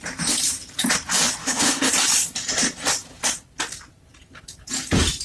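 Loose Lego bricks clattering and rattling as a hand rummages through a container of pieces, a quieter pause, then a dull thump just before the end.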